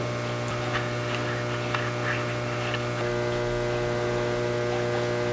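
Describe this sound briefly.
Steady electrical mains hum, with a few faint clicks and light handling noises over it.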